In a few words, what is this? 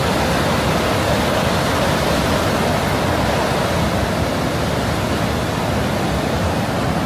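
river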